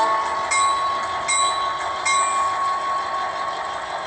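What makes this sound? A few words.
train horn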